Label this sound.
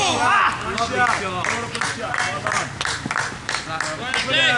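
clapping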